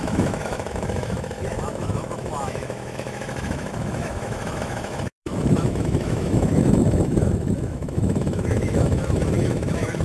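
Paramotor engine running, a rough, steady mechanical drone under a powered paraglider wing. The sound cuts out completely for a moment about five seconds in.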